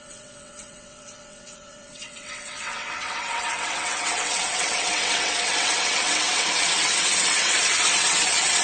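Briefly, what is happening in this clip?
Jalebi batter frying in hot desi ghee.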